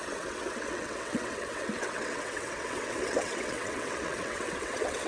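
Creek water flowing steadily, heard close to the water's surface, with a few small gurgles and plinks scattered through the rush.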